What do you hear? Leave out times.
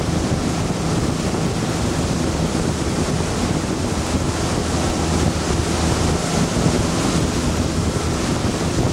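Fishing boat underway: its engine runs at a steady low hum under the rush of water along the hull, with wind buffeting the microphone.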